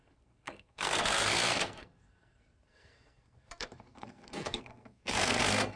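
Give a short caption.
Cordless impact driver with a half-inch hex-head bit driving lag screws into the shed's wooden wall to hang a barn-door track.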